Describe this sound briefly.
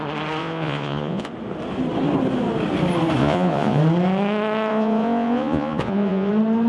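Turbocharged four-cylinder World Rally Cars, a Citroën DS3 WRC among them, driven flat out one after another. Each engine revs up, drops back at every gear change and falls away under braking.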